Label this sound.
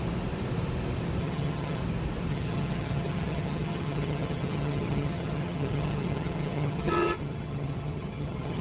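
bus horn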